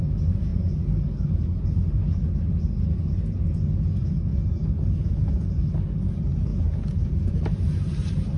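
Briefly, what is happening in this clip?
Steady low rumble of an ÖBB Railjet train running on the rails, heard from inside a passenger coach, with a few faint clicks.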